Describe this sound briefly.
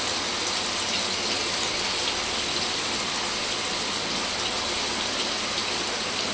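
Masala-coated prawns shallow-frying in hot oil on a flat tawa: a steady sizzle with an occasional small pop.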